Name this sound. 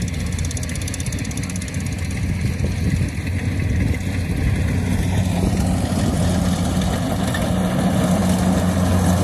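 engine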